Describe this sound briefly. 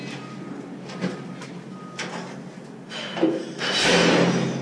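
PVC drain pipe being handled and worked at a joint: a few light knocks and clicks.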